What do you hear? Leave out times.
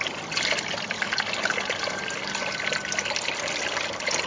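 Garden hose running into a shallow plastic kiddie pool: a steady spatter and trickle of water hitting the water's surface.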